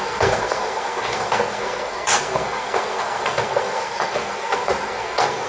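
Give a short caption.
Electric hand mixer running with dough hooks in a stainless steel bowl, the hooks clattering and knocking against the metal as they work a thick dough.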